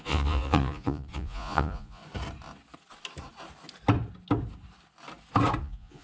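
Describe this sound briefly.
A new front lower suspension arm (wishbone) being pushed and levered into its mountings under a van: irregular knocks and clunks of the metal arm against the surrounding parts, with rubbing and scraping between them.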